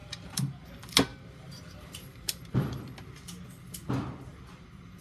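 Scoped break-open single-shot pistol being handled on a shooting rest, its action closed: about five sharp metallic clicks and knocks, the loudest about a second in, some with a dull thump.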